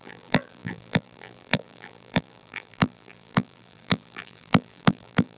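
A hatchet knocking on the top of a bamboo stake, driving it into the ground: about a dozen sharp, evenly spaced strikes, a little under two a second, coming a bit faster near the end.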